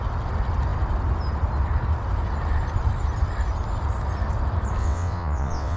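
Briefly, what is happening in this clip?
Steady wind noise buffeting the microphone on an open riverbank.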